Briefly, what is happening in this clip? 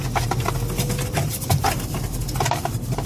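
Sheer lace curtain being slid and straightened by hand on its rod: faint, irregular small clicks and rustling.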